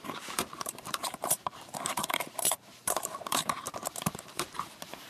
Office File Folder
akten, aktenordner, equipment, fax, file-folder, files, handling, home-office, office, ordner, paper, sort-by, staples, work